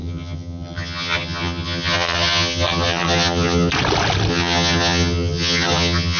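A hooked red drum (spot tail bass) thrashing and splashing at the surface beside a small boat as it is netted: a run of sharp, irregular splashes from about one and a half seconds in, over a steady low rumble.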